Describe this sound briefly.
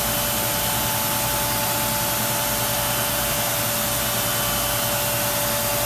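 Robotic router cell running: a steady whine from the robot-held router spindle over an even hiss and low machine hum.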